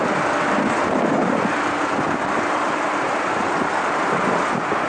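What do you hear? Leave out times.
Steady outdoor roar of airport jet noise and road traffic, with gusts of wind buffeting the microphone.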